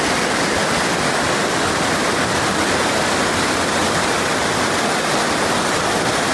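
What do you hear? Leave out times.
Stream water pouring over a small weir and rushing over rocks: a steady, even rush with no pauses.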